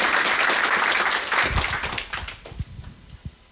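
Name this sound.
applause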